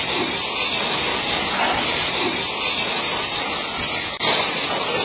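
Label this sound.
pressure washer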